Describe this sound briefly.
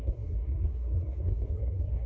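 Steady low road rumble of a vehicle's engine and tyres while driving, heard from inside the cabin.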